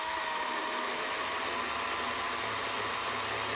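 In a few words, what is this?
chainsaw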